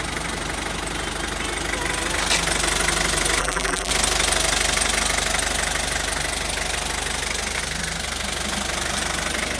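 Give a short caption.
Isuzu Elf's 4JG2 diesel engine idling steadily, with a couple of brief clicks along the way.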